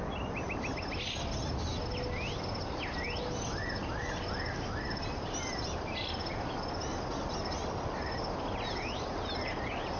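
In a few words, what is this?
bird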